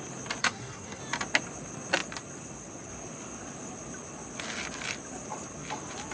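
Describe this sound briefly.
Steady high drone of crickets and other insects.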